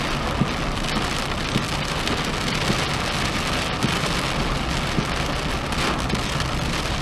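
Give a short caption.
Rain pattering on the windshield and roof of a moving Nissan 370Z Nismo, heard inside the cabin, over a low drone of engine and tyres on the wet road.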